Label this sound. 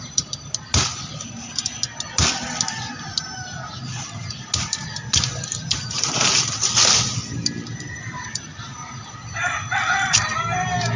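rooster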